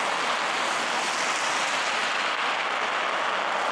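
Steady city street traffic noise, growing slightly louder toward the middle.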